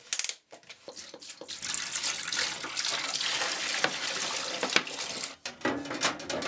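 Liquid poured from a plastic jug into the steel tank of a bench-mounted parts washer, splashing steadily for a few seconds as the tank is filled. A few knocks come near the end, as the tray is set back into the tank.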